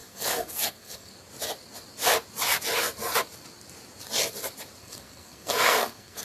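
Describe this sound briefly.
Socked feet rubbing and scuffing on the weathered wooden planks of a picnic bench.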